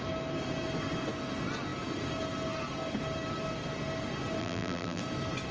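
Steady hum of a parked airliner's air-conditioning and air systems at the cabin door, with a fixed high whine over a low rumble. A couple of light clicks come near the end.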